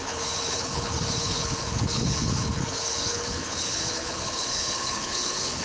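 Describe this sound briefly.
Metallic scraping squeal from the front wheel of a Nissan Altima coupe as it rolls, pulsing evenly with tyre rumble underneath. The brake heat shield is rubbing against the rotor after a wheel hub replacement.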